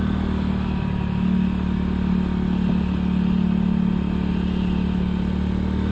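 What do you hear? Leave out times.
A 2007 Kymco 250cc scooter's single-cylinder four-stroke engine runs steadily while riding at road speed.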